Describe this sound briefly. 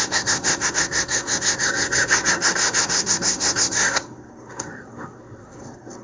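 150-grit sandpaper rubbing on a thin balsa-wood fin in fast back-and-forth strokes, rounding the fin's edges.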